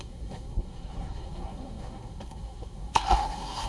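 Water slapping and sloshing against a small fishing boat with a low steady rumble and a few light knocks of gear, then a short loud rush of noise starting sharply about three seconds in and lasting under a second.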